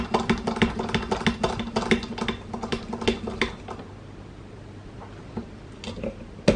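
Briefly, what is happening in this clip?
Small hand grease gun being fitted and worked against a bearing block of a 6040 CNC engraver, forcing grease in without a grease nipple.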